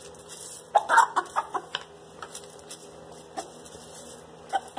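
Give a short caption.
Chickens clucking as they feed.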